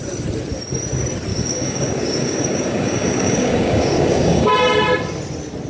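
A steady low rumble, with one short horn toot about four and a half seconds in, lasting about half a second.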